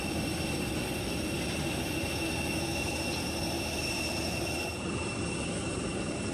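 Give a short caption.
Steady whine and rumble of a parked jet airliner on the apron, with a constant high tone over a low noise.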